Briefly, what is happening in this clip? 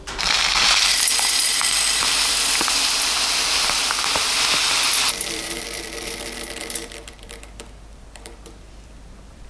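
Dry red lentils rattling and pattering as they are poured onto a hard surface and into a stainless steel pot.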